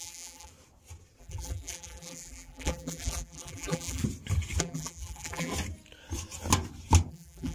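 Rubber door boot of a front-load washer being pulled and worked free around the drum opening by hand: irregular rubbing and scraping with small knocks.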